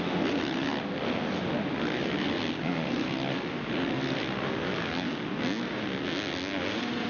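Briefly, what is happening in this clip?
Several motocross bikes' engines revving hard and backing off, overlapping one another, their pitch rising and falling continuously as riders accelerate and brake through the track.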